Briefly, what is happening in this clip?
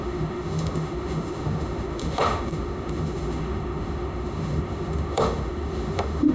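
Metal spoon clinking against a ceramic bowl while mixing rice with fried egg.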